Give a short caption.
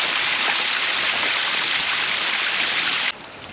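Running water of a stream.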